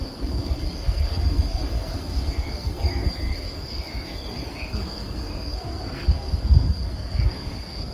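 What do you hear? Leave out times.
Insects in a grassy meadow trilling steadily on one high note, with a few short faint bird chirps. A low gusty wind rumbles on the microphone.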